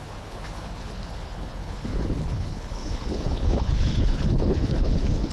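Wind buffeting the camera's microphone: a low, uneven rumble that grows stronger partway through.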